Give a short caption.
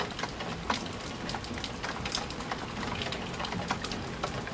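Steady rain falling, with many individual drops clicking on a surface.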